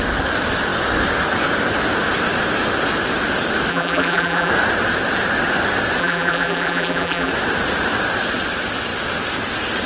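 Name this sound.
rain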